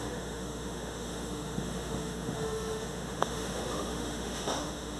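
Low steady electrical mains hum under faint room noise, with two faint ticks partway through.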